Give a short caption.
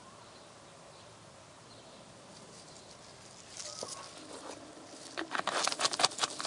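Gloved hands handling a small plastic oil-sample bottle.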